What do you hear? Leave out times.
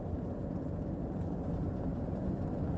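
Car driving at speed on a highway.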